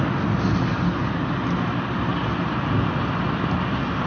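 Heavy thunderstorm rain and wind: a steady rushing noise with a low rumble under it, and a few faint ticks.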